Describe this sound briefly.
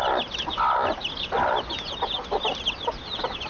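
A large flock of chickens clucking and calling, with many short calls overlapping one another.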